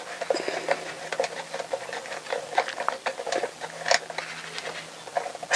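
Handling noise from a wiring loom being pushed and fed through a motorcycle frame: irregular light clicks, knocks and rustles of plastic connectors and cables against the frame tubes.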